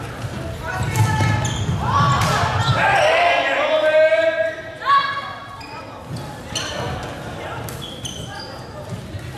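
Floorball game sounds in a large sports hall. A player gives a loud, drawn-out shout from about a half to four and a half seconds in, over scattered clacks of sticks and ball and short squeaks of shoes on the court floor, all echoing in the hall.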